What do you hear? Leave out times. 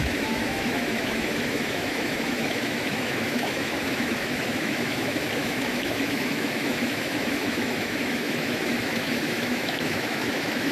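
Shallow river water flowing with a steady, even rush.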